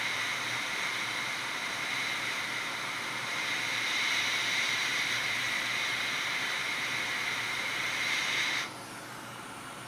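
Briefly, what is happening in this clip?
Hot air rework station blowing on a tiny surface-mount component to solder it onto a laptop logic board.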